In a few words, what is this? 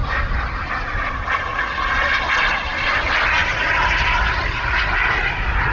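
model jet engine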